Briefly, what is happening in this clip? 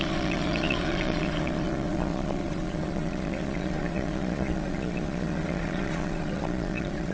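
Aquarium filter running.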